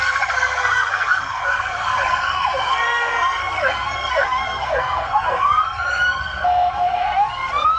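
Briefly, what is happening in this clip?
Several emergency-vehicle sirens from a convoy of fire engines and a command SUV, sounding together in overlapping wails and fast yelps that grow louder as they approach.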